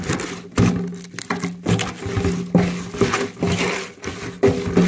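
Hands squeezing and tossing salted shredded cabbage and green onion in a metal bowl, kneading it to wilt: crunching and rustling in irregular strokes. A steady low hum runs underneath.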